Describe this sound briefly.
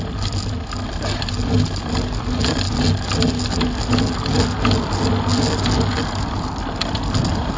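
A road bike climbing a coarse country lane, picked up by a camera mounted on the bike: a steady rumble and hum of tyres on the rough tarmac with many small rattles.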